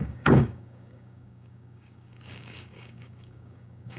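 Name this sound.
plastic wrapper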